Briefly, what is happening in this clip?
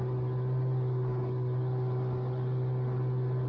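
Outboard motor of a small inflatable motorboat running under way at a steady pitch, heard from aboard, over a constant rushing noise as the boat runs through waves.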